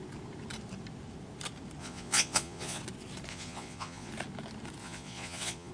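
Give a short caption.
Glossy 1991 Stadium Club baseball cards being pulled apart and flipped through by hand: scattered light clicks and snaps of the card stock.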